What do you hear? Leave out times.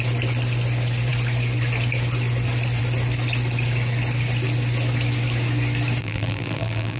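Steady running and circulating water in a doctor fish foot-spa tank, with a low hum from its pump.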